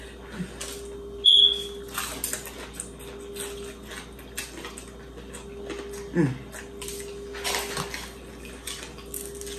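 Close-up eating sounds: crispy fried chicken being bitten and chewed, as many faint crunchy clicks, over a steady low hum. A short, sharp high squeak about one and a half seconds in is the loudest thing, and a brief falling hum-like sound comes about six and a half seconds in.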